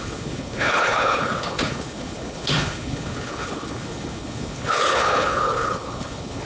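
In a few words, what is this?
breathing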